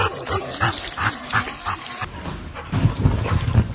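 A dog panting in quick, faint, rhythmic breaths, about four a second. About two seconds in this gives way to low, muffled thumps of a dog bounding around on a sofa.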